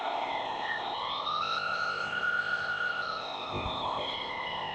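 Wailing siren from an RC scale model fire truck: its pitch is falling at first, sweeps up sharply about a second in, holds high for about two seconds, then slowly falls again, over steady hall noise.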